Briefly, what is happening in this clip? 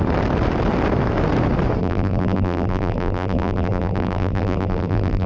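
Steady wind noise buffeting a GoPro microphone on a Harley-Davidson motorcycle at highway speed, with the bike's engine and road noise underneath.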